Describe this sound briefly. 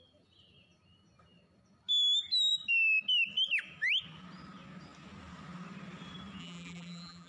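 Oriental magpie-robin singing.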